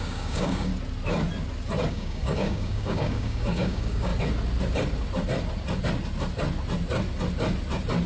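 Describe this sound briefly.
Two steam locomotives double-heading a train, led by 2-6-0 Mogul no. 9351, working hard as they pull away.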